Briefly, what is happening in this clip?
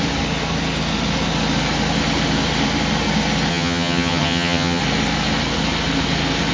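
Pressure washer running steadily, a constant motor hum under the hiss of high-pressure water jets spinning beneath a flat surface cleaner as it is pushed over wet block paving.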